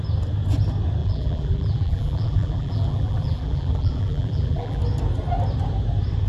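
A short, high, falling chirp repeats about twice a second over a steady low background rumble.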